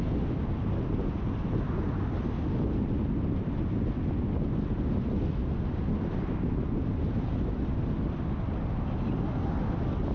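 Steady low rumble of wind buffeting the microphone, mixed with tyre and road noise from a car driving along a city street.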